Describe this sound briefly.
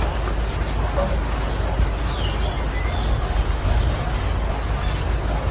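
Steady rain hissing with birds calling over it.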